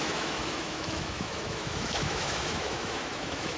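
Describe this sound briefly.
Small Black Sea waves washing onto a pebble shore: a steady hiss of surf.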